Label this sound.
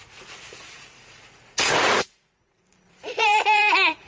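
air compressor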